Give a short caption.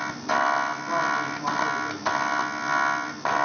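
TIG (argon-arc) welding arc from an inverter welder, run without filler rod, giving a loud even-pitched buzz.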